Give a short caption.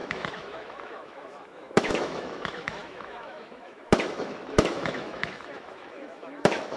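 Professional fireworks cake firing: a rapid, uneven series of sharp launch thumps and bursting bangs, with several stretches of dense crackling where crackle stars break in the sky.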